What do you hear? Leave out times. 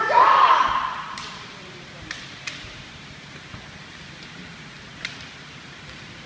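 Kendo sparring: sharp cracks of bamboo shinai strikes and stamping thuds on a wooden floor, each exchange with loud shouted kiai.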